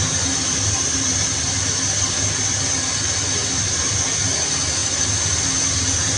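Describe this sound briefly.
Steady hiss of a gas stove burner heating a steel pan of milk, with a faint low hum. The milk is coming up toward the boil, small bubbles just forming at the rim.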